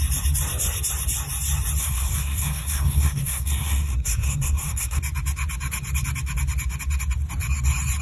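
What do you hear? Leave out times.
Hardened sabi urushi (lacquer putty) on a kintsugi repair line being sanded down by hand with a small abrasive rubbed over the glazed ceramic bowl: a continuous quick scratchy rubbing.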